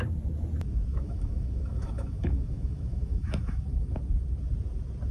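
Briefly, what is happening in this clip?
Steady low rumble of wind on the microphone, with a few faint, short clicks scattered through it.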